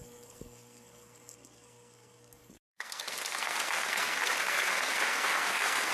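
Applause: a crowd clapping, cutting in suddenly about two and a half seconds in after a brief gap and holding steady and loud. Before it, only a faint low hum with two light clicks.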